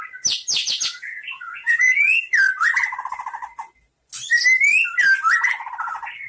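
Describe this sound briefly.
White-rumped shama (murai batu) singing.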